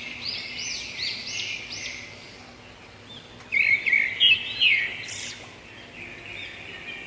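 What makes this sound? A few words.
bird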